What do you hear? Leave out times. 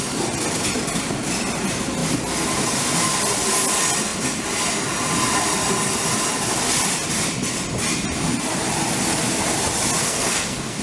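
ICE 3 high-speed train rolling slowly past along the platform: a steady loud rumble of wheels on rail, with high, thin wheel squeals that come and go.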